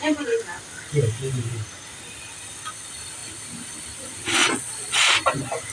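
A faint low murmur, then near quiet, then two short hisses about half a second apart near the end.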